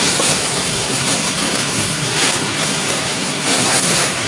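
Steady outdoor background noise with a few faint brief rustles.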